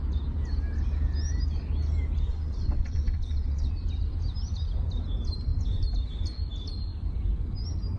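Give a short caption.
Small birds chirping in many short, quick calls over a steady low rumble.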